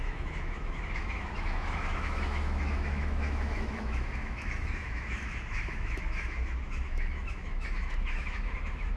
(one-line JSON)
{"title": "trees around national library, NUK, ljubljana - at dusk", "date": "2014-01-22 17:31:00", "description": "birds in tree crowns at the time of sun dispersing into electric lights, passers by, bicycles, buses, steps, instruments from behind windows, microphones wires ...", "latitude": "46.05", "longitude": "14.50", "timezone": "Europe/Ljubljana"}